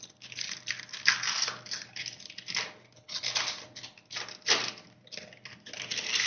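Foil wrapper of a trading-card booster pack crinkling and tearing in the hands as it is pulled open, in irregular rustles that stop shortly before the end.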